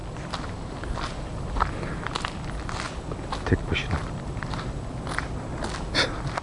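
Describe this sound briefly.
Footsteps of one person walking at a steady pace on a dirt forest path, each step a short crunch, over a low rumble.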